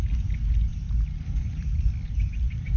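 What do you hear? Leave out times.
Low rumble of wind buffeting the microphone.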